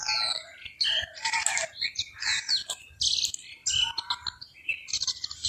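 Birds chirping and twittering: many short, quick calls overlapping one another.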